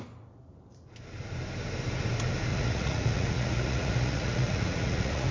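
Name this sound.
car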